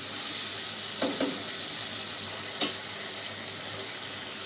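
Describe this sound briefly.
Spice paste bubbling and sizzling in oil in an open nonstick wok as it is slow-fried towards the oil separating, with a few light clinks.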